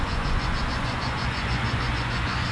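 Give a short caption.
Insects chirring steadily in fast, even pulses.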